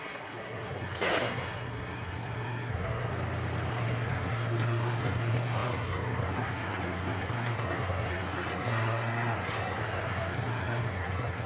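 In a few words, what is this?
military vehicle engine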